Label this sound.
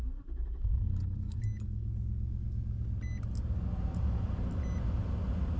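car engine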